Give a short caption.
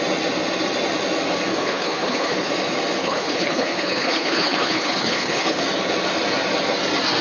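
Gas blowtorch flame running steadily while it heats a brass fuel tank for soft soldering.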